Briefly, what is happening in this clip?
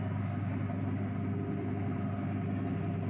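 Samsung convection microwave oven running on full microwave power, a steady hum from its fan and magnetron.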